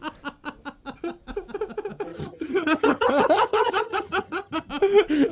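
Men laughing hard: a run of rapid, breathy laughs that grows louder about three seconds in.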